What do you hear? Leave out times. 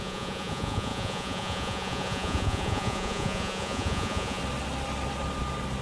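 Swaraj 843 XM tractor's diesel engine running steadily under load as it drives a rotavator through flooded paddy mud, with a steady whine over the drone.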